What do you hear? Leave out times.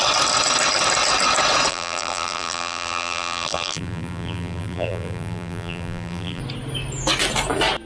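Bench drill press running with its bit cutting into a small metal mould block, a steady whirring grind with fine rapid ticking.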